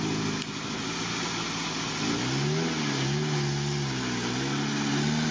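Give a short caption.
Suzuki Samurai's engine running steadily.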